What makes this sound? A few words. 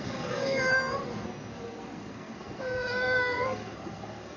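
cat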